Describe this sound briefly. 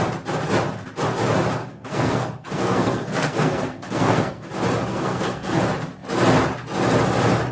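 Top-loading washing machine spinning hard with a steady motor whine.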